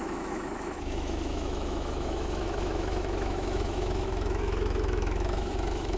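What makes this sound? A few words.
tractor engine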